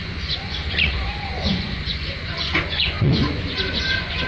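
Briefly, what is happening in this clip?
Small birds chirping in short, scattered calls.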